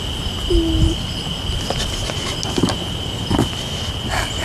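Insects droning in one steady high note, with a few sharp snaps of footsteps on dry twigs and pine needles.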